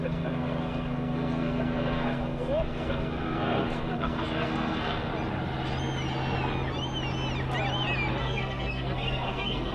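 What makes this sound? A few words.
shouting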